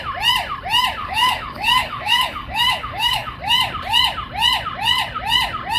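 The eufy Smart Floodlight camera's built-in 100 dB alarm siren sounding, a loud siren whose pitch sweeps up and back down about twice a second.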